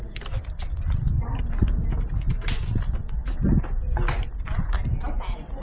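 Handling noise from a body-worn action camera while its wearer walks: a steady low rumble with scattered rubbing clicks and knocks.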